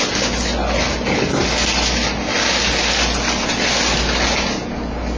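Plastic bag of baby spinach rustling and crinkling as leaves are pulled out by hand, in irregular crackles that die down about four and a half seconds in. A low steady hum runs underneath.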